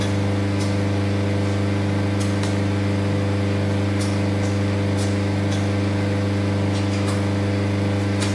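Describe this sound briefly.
Vacuum RF roller body-contouring machine running, its vacuum pump giving a loud, steady electric hum, with scattered faint clicks as the roller handpiece is worked over the skin.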